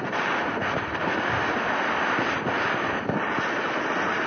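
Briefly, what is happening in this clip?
Handheld gas torch burning with a steady hiss while it heats molten silver in a sand mold.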